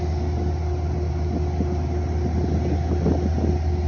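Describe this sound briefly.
Amtrak diesel train idling at a station platform.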